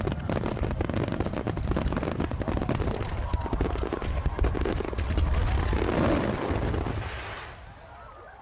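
A massed fireworks barrage: many shells bursting in rapid succession, a dense, irregular crackle of overlapping bangs and deep booms that dies away about seven and a half seconds in.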